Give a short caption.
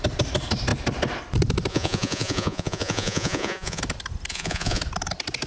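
Power driver fastening the wall brace.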